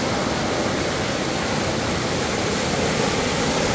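Steady rushing of a river in flood, swollen by heavy rain: a continuous, even noise with no breaks.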